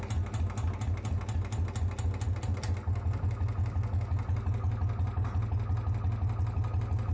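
Royal Enfield Bullet 350 Twinspark's single-cylinder four-stroke engine idling through an aftermarket bend-pipe exhaust, a steady, even thump.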